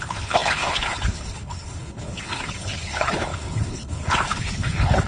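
Feet wading through shallow, muddy ditch water: irregular sloshing and splashing, in a few separate bursts.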